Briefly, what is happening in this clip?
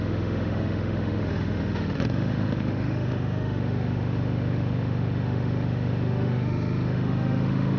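2024 Harley-Davidson CVO Road Glide ST's Milwaukee-Eight 121 V-twin running through a Screaming Eagle exhaust while ridden.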